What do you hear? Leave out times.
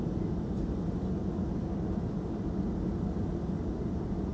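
Steady low rumble of jet airliner cabin noise, engine and airflow heard from a window seat during the climb after takeoff.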